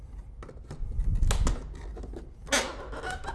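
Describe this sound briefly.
Pry bar levering the lid of a wooden shipping crate.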